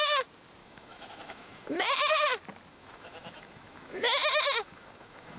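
A goat bleating three times, each call about half a second long and about two seconds apart, a wavering note that rises and then falls.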